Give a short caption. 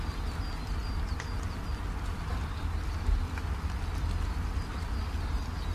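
Hens pecking grain off bare dirt: a steady patter of many small quick taps, like light rain.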